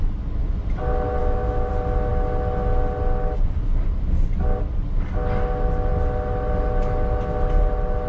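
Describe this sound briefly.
P865 light rail car's horn sounding the grade-crossing signal, two long blasts, a short one and a final long one, each a steady chord of several notes. Underneath, the steady rumble of the car running over the rails.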